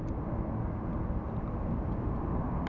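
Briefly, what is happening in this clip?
Boeing 747's four jet engines at takeoff thrust: a loud, steady roar as the airliner runs down the runway, lifts off and climbs away.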